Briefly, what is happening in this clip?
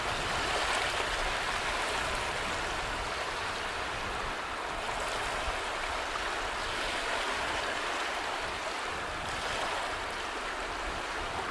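Steady rushing of running water, a continuous even wash with no separate drops or splashes.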